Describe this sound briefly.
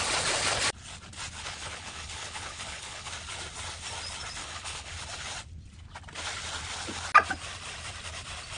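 A puppy whimpering in a run of short high cries.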